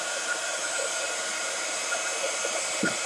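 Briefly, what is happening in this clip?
Craft heat gun running steadily, blowing hot air to dry wet ink: a continuous hiss of rushing air with a faint whine from its fan motor.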